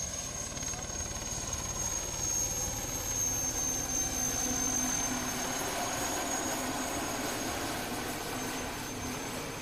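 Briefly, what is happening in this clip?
IAR 330 Puma military helicopter flying low past, its rotor noise steady and loud. A high turbine whine runs over it and dips slightly in pitch as the helicopter passes.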